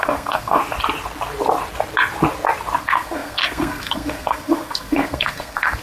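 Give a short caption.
A person chewing rice and egg curry with the mouth open.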